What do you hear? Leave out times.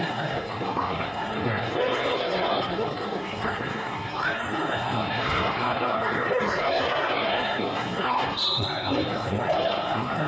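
Many overlapping voices chattering and calling out in a large gymnasium.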